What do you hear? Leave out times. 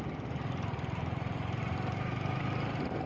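Yamaha R15 V3's single-cylinder engine running as the motorcycle is ridden, mixed with wind and road noise.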